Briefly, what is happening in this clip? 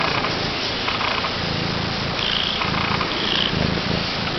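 Cat purring: a steady low rumble that swells and fades in regular pulses.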